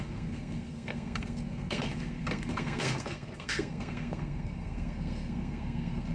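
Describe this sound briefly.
Parts and a pneumatic hose being handled in a box.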